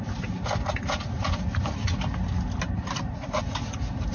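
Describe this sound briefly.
Plastic fork and takeout containers being handled while eating, making scattered light clicks and taps over a steady low background rumble.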